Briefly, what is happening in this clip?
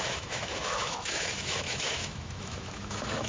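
Brown packing paper rustling as it is folded around a shoe in a cardboard shoe box, with a few sharp handling clicks.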